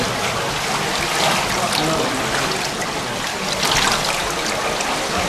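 Swimming pool water trickling and lapping steadily into the overflow gutter along the pool edge.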